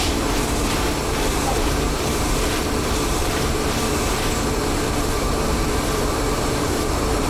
Kastrycnetskaya, Minsk, Belarus - Printing house
7 August